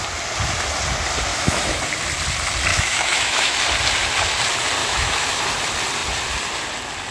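Illuminated fountain jets splashing down into the pool, a steady rush of falling water, with a few low thumps underneath.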